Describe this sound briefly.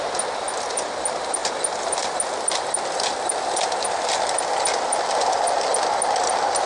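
Battery-powered LGB Corpet-Louvet model locomotives and their coaches running on garden track: a steady rolling noise of small wheels on rail, with sharp clicks over the rail joints.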